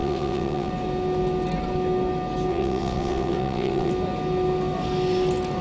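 Airbus A320 cabin noise heard from a window seat: the jet engines running with a low rumble and a steady whine.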